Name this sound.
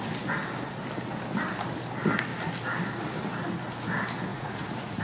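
horse hooves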